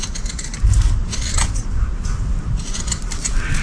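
Fabric scissors snipping through quilted layers of fabric and batting, trimming the excess around a curved edge in a run of short, irregular cuts.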